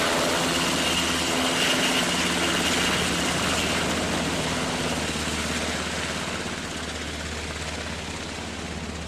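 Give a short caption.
HH-60 Pave Hawk helicopters with rotors turning and a steady high turbine whine.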